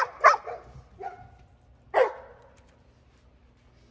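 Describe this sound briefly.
Giant Schnauzer puppy barking in short bursts of one to three barks.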